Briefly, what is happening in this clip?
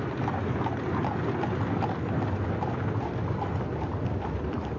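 Horses' hooves clip-clopping as horse-drawn carriages pass: a steady stream of hoof strikes over street noise.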